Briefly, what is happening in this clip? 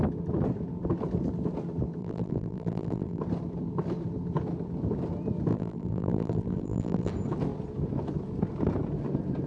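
Mountain coaster (Rodelbahn) sled running along its metal rail track: a steady rolling rumble and low hum from the wheels, with many small rattling clicks.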